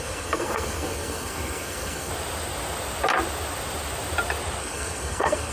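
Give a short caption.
Bamboo poles knocking against each other and against a bamboo frame as they are handled and laid in place.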